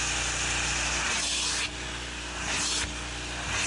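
Carpet extractor's hand tool spraying and vacuuming solution out of carpet over a running vacuum motor hum. The hiss swells on each pass and drops abruptly as the tool lifts, three times.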